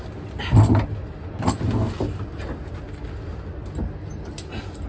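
A handful of metal clicks and knocks as a truck-cap clamp is tightened by hand on the pickup's bed rail, over a low steady rumble.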